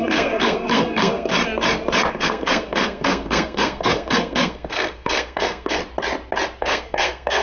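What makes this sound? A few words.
wood scraper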